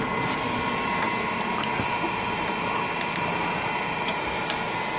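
A few small, light clicks and taps of steel parts being handled on a machine vise, over a steady low hiss and hum of the shop.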